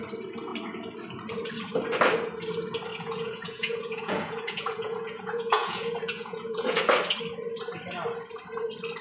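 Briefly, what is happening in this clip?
Soup boiling and sizzling in a steel wok over a high gas flame.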